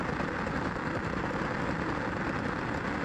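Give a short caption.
Radio-controlled car driving.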